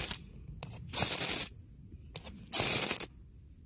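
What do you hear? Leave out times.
Knife spine scraped hard down a ferrocerium rod, striking sparks onto birch bark scrapings and fatwood shavings. Separate scrapes.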